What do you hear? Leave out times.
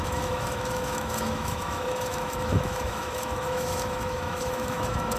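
A vehicle running with a steady, unchanging drone over a low rumble, with a few knocks along the way.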